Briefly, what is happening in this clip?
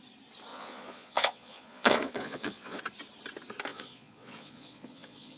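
Hard plastic car interior trim being handled: sharp clicks and knocks as the removed rear ashtray holder of a BMW E36 centre console is knocked against the console.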